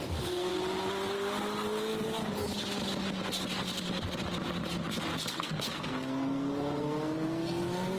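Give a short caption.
McLaren 720S twin-turbo V8 pulling hard through repeated accelerations, its note climbing and dropping back at each upshift.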